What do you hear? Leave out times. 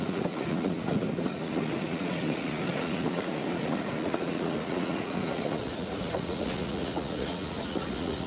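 Steam-hauled heritage railway coaches running along the line, heard from on board, with a steady rumble and the clickety-clack of the wheels over the rail joints.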